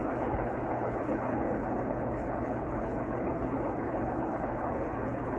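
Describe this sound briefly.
Empty intermodal freight train running past at speed in the distance: a steady rumble of wheels on rail that neither rises nor fades.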